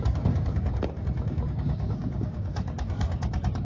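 Fishing boat engine running steadily with a rapid, even knocking.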